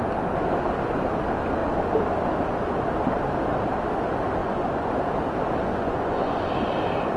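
Shallow mountain stream running over riffles in a steady, even rush of water. A faint high call appears briefly near the end.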